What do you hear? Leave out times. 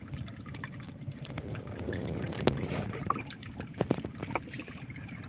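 Water lapping and trickling around a small wooden boat, with light knocks against the hull.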